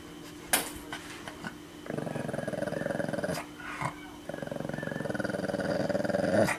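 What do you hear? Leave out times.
Pug growling at the photo of another dog on a computer screen.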